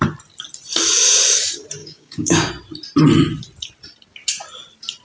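Eating sounds from people eating with their hands at a table: a breathy rush of air about a second in, then short mouth and chewing noises, with small clicks of fingers and food on steel plates.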